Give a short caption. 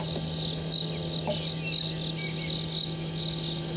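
Night insect chorus.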